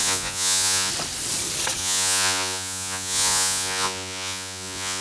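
Dry straw rustling as it is lifted and tossed with a hand pitchfork: a short swish about every second and a half, with a few sharp clicks, the loudest about one and a half seconds in.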